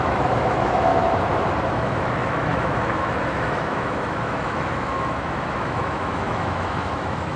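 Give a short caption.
A large vehicle passing by.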